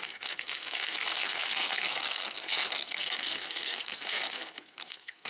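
Plastic packaging crinkling and rustling with many small clicks as parts are unwrapped by hand, dying away about four and a half seconds in.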